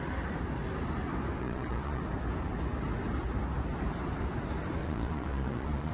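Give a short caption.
Steady, loud outdoor rumble and hiss with no let-up, heaviest in the low end.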